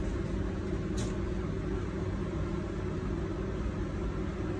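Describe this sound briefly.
Steady low mechanical hum, with a few faint clicks.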